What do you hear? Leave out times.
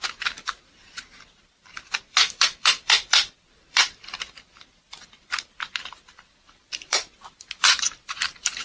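A small cardboard toy box being torn open by hand.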